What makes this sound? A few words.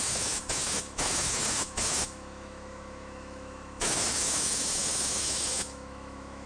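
paint sprayer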